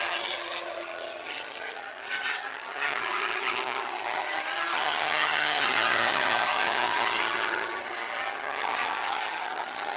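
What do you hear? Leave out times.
MotoGP racing motorcycles, 1000 cc four-stroke prototypes, running hard on track. Their engine notes rise in pitch as they accelerate and drop between gears, with several bikes passing one after another in loud swells.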